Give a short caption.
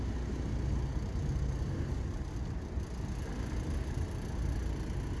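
Cruise ship's engines running with a steady low rumble and hum as it manoeuvres in the harbour.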